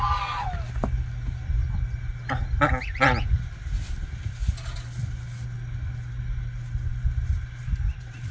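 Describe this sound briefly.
Broody white domestic goose on her nest giving short, soft honking calls in little runs.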